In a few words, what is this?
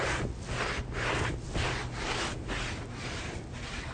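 rag wiping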